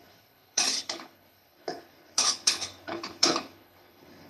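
Stainless-steel kitchen utensils clinking and knocking against steel vessels in a scattered series of about seven short, sharp clatters.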